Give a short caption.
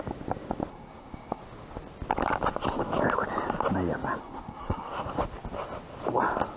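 Rubbing, scraping and clicking handling noise on a small action camera's microphone as it is fitted onto a head mount.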